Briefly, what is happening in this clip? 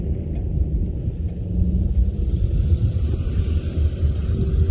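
Low rumble of a vehicle driving slowly over a rough dirt trail, heard from inside the cab.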